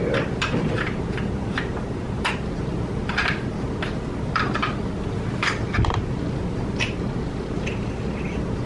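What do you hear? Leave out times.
Scattered clicks and clacks of the metal and polymer parts of a Draco NAK9 9mm AK-pattern pistol being handled and fitted back together.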